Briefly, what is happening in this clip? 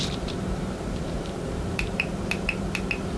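Small tactile push-button switches under the bubble strip card of a Graflex 2.0 lightsaber clamp clicking as the card is pressed, in short runs of sharp clicks.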